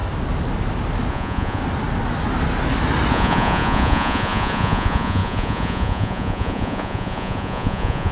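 Steady city traffic noise on wet streets in the rain. A car drives past close by about midway, its tyre hiss on the wet pavement swelling and then fading.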